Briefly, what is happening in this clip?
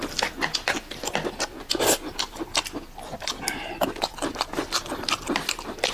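Close-miked eating sounds: steady chewing and crunching with many small wet mouth clicks, broken by a few louder noisy stretches.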